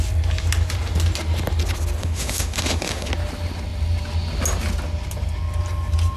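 Rustling and sharp knocks of a bag being handled and lifted up onto a metal-framed bunk bed, clustered in the first half and again a little before the end, over a steady low hum.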